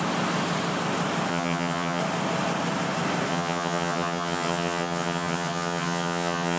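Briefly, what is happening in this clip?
Large turbocharged V-type MAN diesel engine running on test, a loud, even noise with a fast pulsing beneath it.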